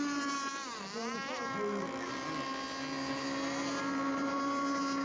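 Several RC racing boats running flat out, their motors making a steady, high-pitched drone of overlapping tones. A bit over half a second in, the pitch of one dips sharply and climbs back as a boat sweeps close past.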